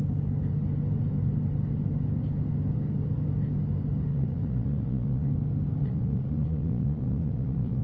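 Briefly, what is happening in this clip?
Glassworking bench torch burning steadily, under a constant low hum and rumble, with faint light ticks now and then.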